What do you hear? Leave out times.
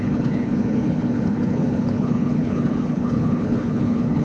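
Steady engine and road drone heard inside a vehicle's cab cruising at highway speed, with a constant low hum.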